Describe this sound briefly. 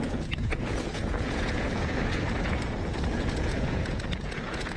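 Trek Remedy 27.5 full-suspension mountain bike ridden fast down a dirt and gravel trail: steady tyre rumble and wind noise on the microphone, with knocks and rattles as it goes over bumps.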